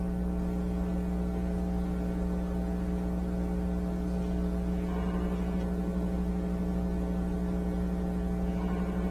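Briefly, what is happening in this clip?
Steady electrical mains hum and buzz, one unchanging stack of tones that never varies.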